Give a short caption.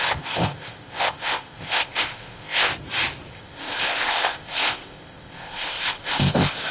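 Clothes and a pillow rustling and cardboard scraping as items are pushed and squeezed into a large cardboard shipping box, in irregular bursts with small knocks.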